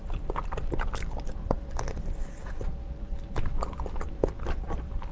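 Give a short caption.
Close-up sounds of a person chewing and biting steamed clam meat, with many short wet mouth clicks and smacks at an irregular pace.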